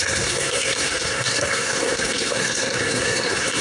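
Tap water running steadily into a stainless steel kitchen sink, splashing around a small silicone sink plunger held at the drain, with a few light clicks.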